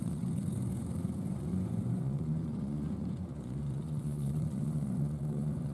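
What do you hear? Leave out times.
Engine of a lifted 4x4 mud-bogging rig on oversized mud tires running steadily at low revs as it crawls forward.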